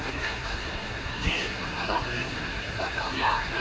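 Busy city street ambience: scattered voices of passers-by over a steady hum of traffic, with a voice saying "yeah" near the end.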